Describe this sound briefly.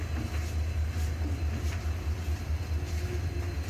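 Steady low rumble of an Indian Railways passenger train standing at a station platform, with scattered sharp clicks over it.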